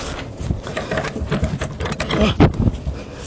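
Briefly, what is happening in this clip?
Hammer blows on a gimbal bearing installer tool, driving a sealed gimbal bearing into a MerCruiser Bravo III gimbal housing.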